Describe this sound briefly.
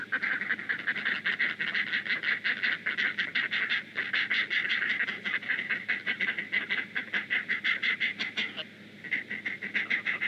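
Great blue heron chicks giving rapid, clacking food-begging calls in long runs.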